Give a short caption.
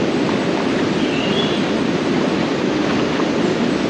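Shallow, rocky river flowing: a steady rush of water over stones.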